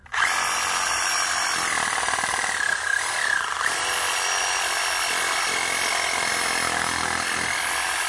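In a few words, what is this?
power tool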